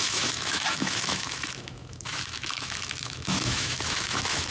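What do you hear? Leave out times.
Plastic bubble wrap crinkling and crackling as it is pulled off and away from a small plastic tub.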